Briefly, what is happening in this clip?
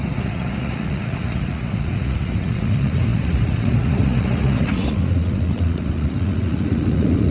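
Automatic tunnel car wash machinery heard from inside the car.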